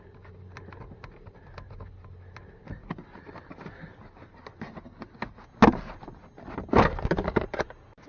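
Handling noise in a truck cab: light clicks and taps as a small power inverter is held against the plastic under-dash panel, marked and set down on the floor, with two louder knocks about five and a half and six and a half seconds in.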